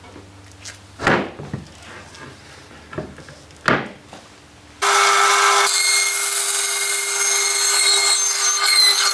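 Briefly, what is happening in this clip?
A few light knocks of wood being handled and set down on a bench.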